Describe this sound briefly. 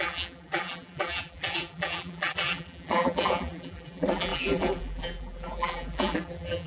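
Metal fork clinking and scraping on a ceramic plate and bowl.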